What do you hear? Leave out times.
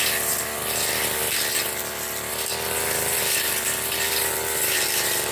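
Backpack brush cutter's engine running fast while its blade cuts through tall grass and weeds. The engine pitch dips and recovers as the cutter bites into the growth, with short rasps from the cutting.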